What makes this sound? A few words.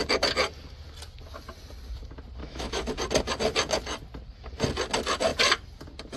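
file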